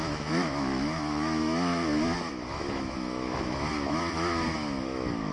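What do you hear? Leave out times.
Honda motocross bike's engine being ridden hard on a dirt track. It revs up and down over and over, the pitch climbing under throttle and dropping on gear shifts and when backing off for turns.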